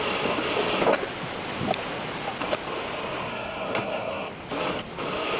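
Chain and wooden utility pole being hauled by hand up a plywood ramp onto a trailer: a sharp clank at the very start, another about a second in, then a few lighter clinks over a steady hiss.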